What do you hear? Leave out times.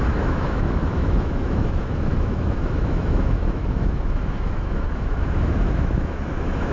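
Wind rushing over the microphone of a moving motorcycle, with the bike's engine and road noise underneath as a steady low rumble.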